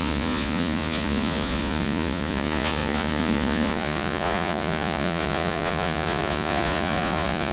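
Small electric gear motors of miniature model vehicles running: a steady mechanical whirr and rattle with a faint hum, and a short tick about three and a half seconds in.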